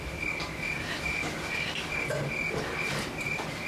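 Crickets chirping faintly and evenly, about three chirps a second.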